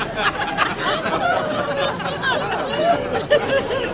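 Laughter and chuckling voices, with short clicks among them.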